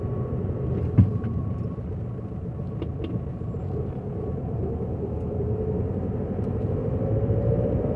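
Motor vehicle running with a steady low rumble, its engine note rising near the end, and a single knock about a second in.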